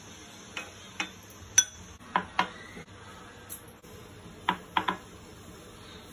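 Glass bowls clinking and knocking on a stone countertop, with several sharp clinks in small clusters, some with a brief glassy ring.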